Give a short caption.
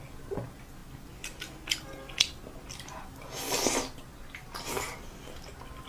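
Chopsticks clicking and scraping against a pot and a small glass dipping bowl, with chewing of braised pork belly in between. The clicks come irregularly.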